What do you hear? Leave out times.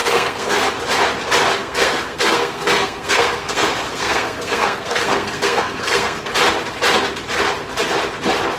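Several cats eating from bowls and cans on a tile floor.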